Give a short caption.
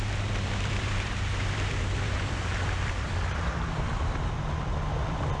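Motor and propeller of a small camera-carrying RC aircraft heard from on board.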